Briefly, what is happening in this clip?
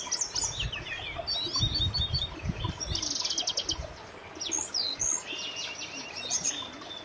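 Many birds chirping and trilling over one another above the steady babble of a river, with a low rumble now and then.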